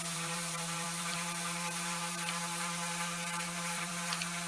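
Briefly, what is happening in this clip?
Skil electric palm sander running steadily with 120-grit sandpaper, sanding Milliput epoxy putty flush on a wooden plaque: a loud, even motor hum at one constant pitch with a whine of overtones above it.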